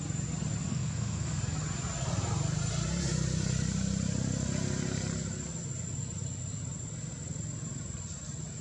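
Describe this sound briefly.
Vehicle engines from road traffic.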